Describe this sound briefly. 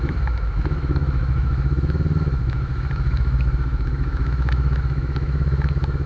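Suzuki GS500's air-cooled parallel-twin engine riding in traffic.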